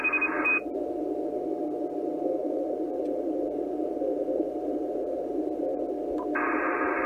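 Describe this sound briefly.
ICOM IC-746 HF transceiver receiving in CW mode on the 17-metre band: a weak Morse code signal keyed at one steady pitch inside a bed of band hiss. The receive filter is switched between wide and narrow.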